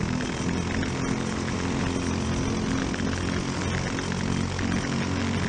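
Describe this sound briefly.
Briggs & Stratton LO206 single-cylinder four-stroke racing kart engine at full race pace, its note falling and climbing again several times as the kart brakes for corners and accelerates out.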